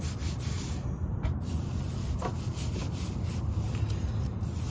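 A bristle wheel brush scrubbing the wet, cleaner-foamed rim and spokes of a Honda Gold Wing's rear wheel: a steady, uneven rubbing and swishing of bristles on the wheel.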